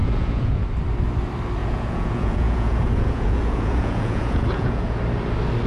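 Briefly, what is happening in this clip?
Outdoor air-conditioner condensing units running: a steady mechanical hum with a few faint tones over it, and an uneven low rumble of wind on the microphone.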